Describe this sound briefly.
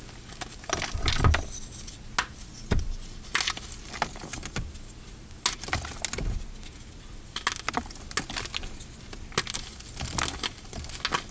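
A heart made from BSN gym chalk and water being crushed, crunching and crumbling with a running crackle of small breaks.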